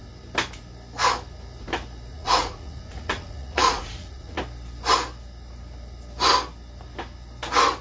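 A man blowing out a sharp breath on each rep of incline dumbbell presses: six puffs about 1.3 seconds apart, each with a quick, fainter intake of breath between. A steady low hum runs underneath.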